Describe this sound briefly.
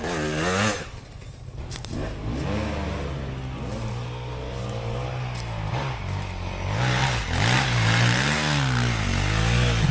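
Dirt bike engine revving up and down as it is ridden.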